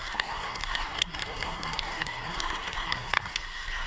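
Steady rain, with many small drops ticking on the camera housing over a rush of wind and wet-pavement noise while moving along.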